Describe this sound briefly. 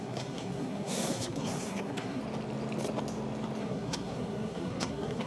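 Close-miked chewing of a mouthful of seasoned greens and grilled pork: scattered wet smacks and clicks from the mouth, over a steady low hum.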